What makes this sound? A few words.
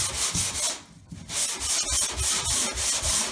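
sanding block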